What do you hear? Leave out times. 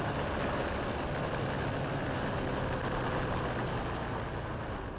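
Loud vehicle engines running.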